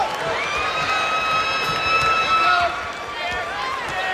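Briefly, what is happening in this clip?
Basketball arena crowd noise, with sneakers squeaking on the hardwood court as players cut and move.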